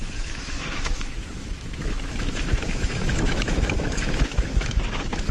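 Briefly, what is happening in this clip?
Mountain bike descending a rocky dirt trail at speed: heavy wind noise on the microphone, tyres rolling over dirt and rock, and the bike clattering and rattling over bumps.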